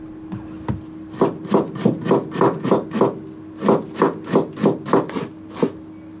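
Chef's knife mincing fresh ginger on a cutting board: a run of quick chops, about three a second, starting about one and a half seconds in, with a couple of short pauses.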